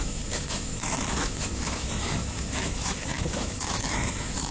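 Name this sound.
scratching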